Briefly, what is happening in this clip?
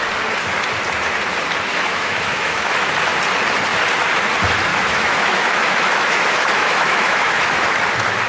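Concert audience applauding as the soloists walk on stage.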